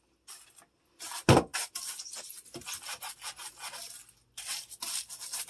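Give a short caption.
Toilet brush scrubbing a porcelain toilet bowl: stretches of rough bristle scrubbing broken by short pauses. Two sharp knocks stand out.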